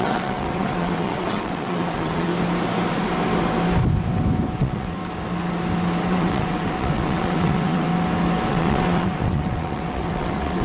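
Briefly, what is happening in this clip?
Amtrak Silver Star passenger train at the platform: a steady mechanical hum and rumble.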